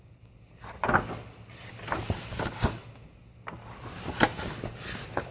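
Paper pages of a hardcover picture book being turned by hand: rustling and flapping paper with small taps, in two spells, about half a second in and again near three and a half seconds in.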